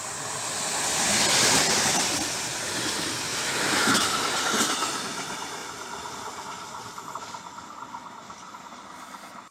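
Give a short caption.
DB Cargo E.483 electric locomotive (a Bombardier TRAXX) passing at speed with a short train of stake flat wagons loaded with timber.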